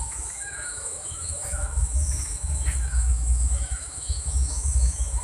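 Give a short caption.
Evening insect chorus of crickets and other insects: a steady, high-pitched trill with rows of quick repeated chirps just below it, and scattered short calls at a lower pitch throughout.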